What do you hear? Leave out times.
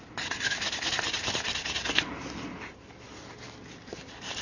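P800 wet-and-dry abrasive paper, used dry, rubbed by hand around a Yamaha TDR250 front brake caliper piston. It goes in stretches of rapid strokes broken by about half a dozen short pauses.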